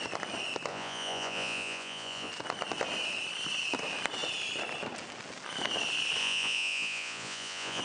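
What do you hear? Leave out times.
Fireworks and firecrackers going off all around: an irregular, dense crackle of sharp bangs and pops.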